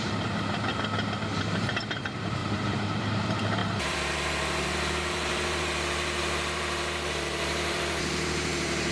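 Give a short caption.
Crawler bulldozer diesel engines running steadily under load.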